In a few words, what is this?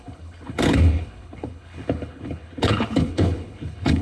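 knocks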